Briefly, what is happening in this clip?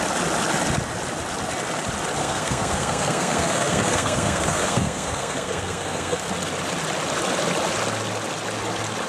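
Small rocky mountain creek flowing, a steady rush and babble of water.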